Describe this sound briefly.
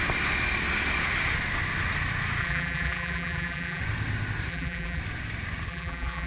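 Riding noise aboard a moving motorbike taxi.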